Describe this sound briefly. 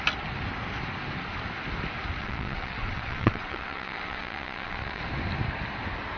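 Wind buffeting the microphone over a steady outdoor hiss, with three short sharp clicks.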